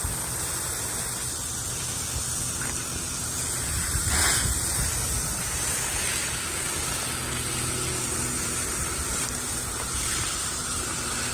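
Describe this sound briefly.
Garden hose spray nozzle hissing steadily as water sprays onto asphalt roof shingles in a water test for leaks.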